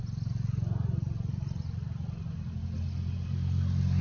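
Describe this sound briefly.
A motor vehicle's engine running nearby.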